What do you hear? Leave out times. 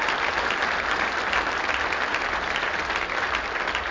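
Audience applauding, many hands clapping together.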